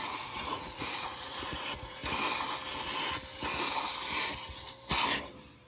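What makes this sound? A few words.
shop vacuum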